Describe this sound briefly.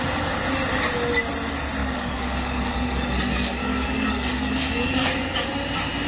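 Caterpillar 320C hydraulic excavator's diesel engine running under load as it digs and loads a dump truck: a steady low rumble with a whine that wavers up and down, and a few sharp knocks.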